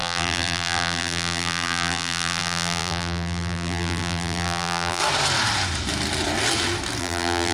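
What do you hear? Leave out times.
Mega mud trucks' engines running at high revs while racing. The pitch repeatedly climbs and drops as they rev, shift and slow, with several engines overlapping.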